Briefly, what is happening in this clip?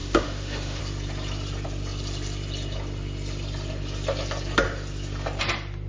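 Kitchen tap running water into a stainless steel pot of dry soy chunks, a steady hiss, with a few metallic knocks of the pot against the sink.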